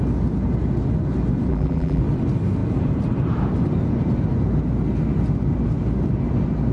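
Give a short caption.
Steady low rumble of an N700 series 8000 Shinkansen running through at high speed, heard inside the passenger cabin beside the window: wheel, track and air noise, with a faint steady whine above it.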